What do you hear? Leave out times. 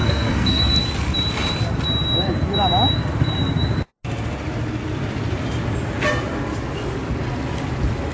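Street noise of traffic and people's voices.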